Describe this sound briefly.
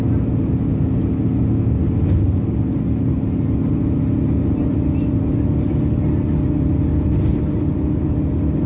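Steady low rumble of a bus's engine and tyres heard from inside the cabin while cruising on an expressway, with a steady hum running through it.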